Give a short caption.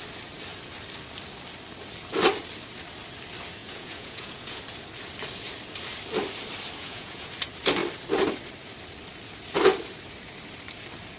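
Stir-fry of rapeseed blossoms, bamboo shoots, tofu and pork belly sizzling steadily in a frying pan.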